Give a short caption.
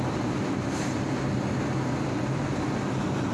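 New York City subway train running in the tunnel, heard from inside the car: a steady rumble of wheels on rail with a low motor hum.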